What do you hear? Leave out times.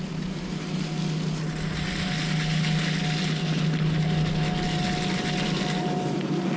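An engine droning steadily and slowly getting louder.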